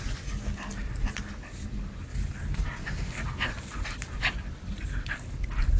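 German shepherd puppy panting while it tugs at a bite sleeve, with irregular short scuffs and clicks from the scuffle.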